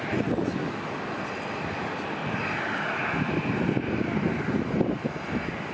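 Airliner jet engines running, a steady rush with a low rumble that swells slightly in the middle.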